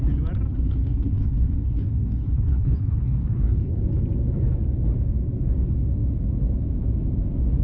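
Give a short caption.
Steady rumble of a moving passenger train heard from inside an executive-class coach: wheels running on the rails and the coach's running noise, with a few short higher sounds over it.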